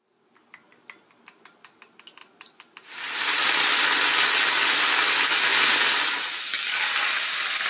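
A run of light clicks, about four a second, then chopped green peppers and canned tuna frying in sesame oil in a frying pan: a loud, steady sizzle that starts about two and a half seconds in.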